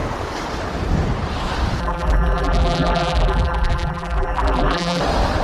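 Small waves breaking and washing up over a pebble-and-rock shore, surging twice, about two and a half and four and a half seconds in, with wind buffeting the microphone in a low rumble.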